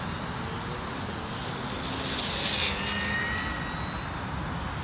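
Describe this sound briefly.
Small electric motor and propeller of an ultra micro RC trainer plane buzzing in flight, its pitch gliding as it passes, over a steady outdoor noise bed.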